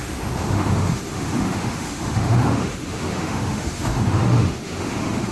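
Motorized carpet-cleaning machine running over carpet in regular back-and-forth strokes, its airflow and motor noise swelling with each stroke about every two seconds.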